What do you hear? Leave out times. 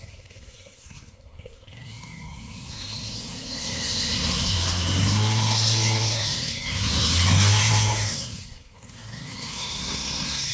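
Motorcycle engine revved up and back down in long swells as the bike is ridden in tight circles on dirt. It runs lower in between, with two strong surges.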